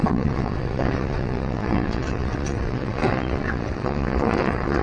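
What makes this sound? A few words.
truck and excavators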